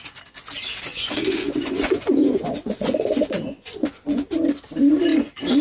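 Domestic racing pigeons cooing, a series of low wavering coos that begin about one and a half seconds in and repeat, with short clicks and scuffs between them.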